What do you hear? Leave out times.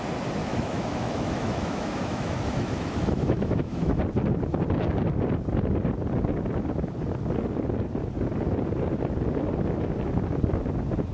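Surf breaking and washing up a sandy beach, with strong wind buffeting the microphone in a heavy low rumble.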